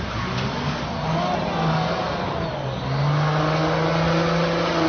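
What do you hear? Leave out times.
Diesel pickup trucks launching down a drag strip at full throttle, their engines rising in pitch as they pull away.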